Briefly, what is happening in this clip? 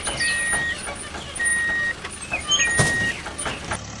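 Truck engine running steadily.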